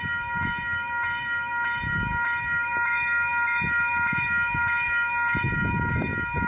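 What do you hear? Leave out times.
Level crossing warning bells ringing continuously in a quick repeating pattern.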